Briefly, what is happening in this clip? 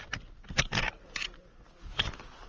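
Rapid, irregular clicks, taps and scrapes close to the microphone: handling or clothing noise against a body-worn camera.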